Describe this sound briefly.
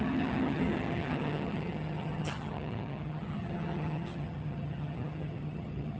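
Diesel engine of a Hino box truck pulling up a grade as it passes close by, over steady road traffic noise, with sharp clicks now and then.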